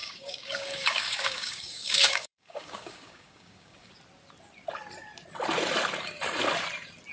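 Shallow water splashing and trickling as a fishing net is worked by hand in knee-deep water. The sound cuts off abruptly about two seconds in, goes quiet, then uneven sloshing and splashing comes back from about four and a half seconds in.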